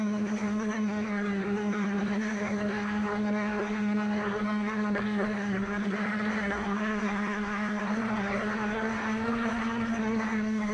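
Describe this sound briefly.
Quadcopter's electric motors and propellers running close to the microphone: a loud, steady buzzing hum whose pitch wavers up and down with the throttle.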